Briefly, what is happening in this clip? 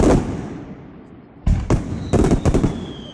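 Aerial fireworks shells bursting.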